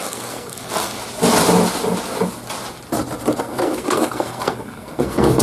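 Packaging being handled: a cardboard box and plastic-wrapped parts lifted and shifted in a shipping box, with irregular light scuffs, taps and rustles, and a louder knock just before the end.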